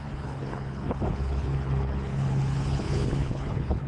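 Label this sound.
vehicle engine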